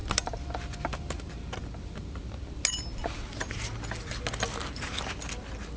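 Small clicks and knocks of fuel injectors and their plastic connectors being handled and worked on a metal fuel rail, with one sharper click about two and a half seconds in, over a steady low rumble.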